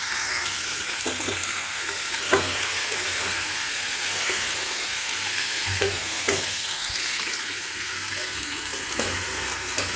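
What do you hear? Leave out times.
Brinjal pieces sautéing in hot oil with shallots and tomato in a stainless steel kadai: a steady sizzle, with a few sharp clicks and scrapes from a steel slotted spatula stirring against the pan.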